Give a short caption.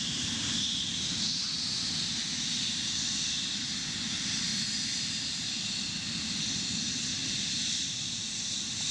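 Twin Pratt & Whitney F100 turbofans of F-15 Eagle fighters taxiing, a steady high-pitched turbine whine over a low rumble.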